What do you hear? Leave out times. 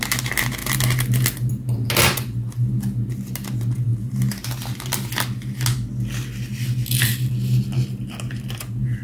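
Small plastic bag of diamond-painting drills rustling and crinkling in the hands.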